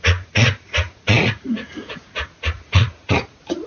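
Dog panting rapidly and rhythmically, about three breaths a second.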